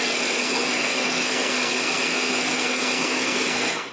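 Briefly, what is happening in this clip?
A Ninja blender runs loud and steady, blending a thick frozen-berry protein shake.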